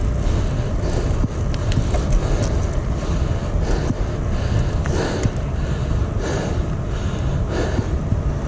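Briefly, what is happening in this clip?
Wind rumbling over the microphone and the bicycle's tyre and road noise while riding, steady throughout.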